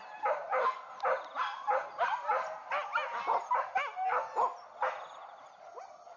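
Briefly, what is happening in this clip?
A pack of hunting dogs barking and yelping in quick, overlapping calls, baying in pursuit of a wild boar.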